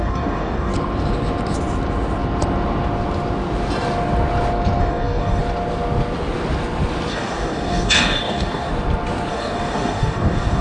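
Steady low rumble with faint humming tones, and one sharp ringing metal clink about eight seconds in, from the steel ladder and grating of a tower crane's lattice mast as it is climbed down.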